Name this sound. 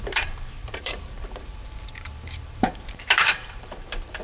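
food preparation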